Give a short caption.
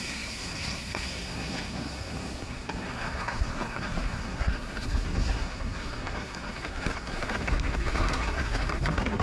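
Mountain bike riding down a dirt trail.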